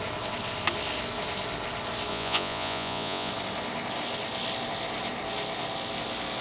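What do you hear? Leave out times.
Steady mechanical whirring and hum from a small motor running without a break.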